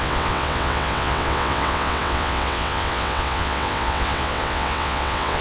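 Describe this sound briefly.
A steady high-pitched insect trill, as of crickets, runs throughout.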